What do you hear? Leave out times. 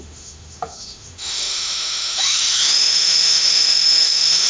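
A string of short power-tool clips.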